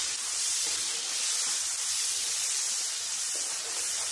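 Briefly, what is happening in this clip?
Tomato purée hitting hot mustard oil in a kadhai: a steady frying sizzle, loudest as it goes in and gradually dying down as the wet purée cools the oil.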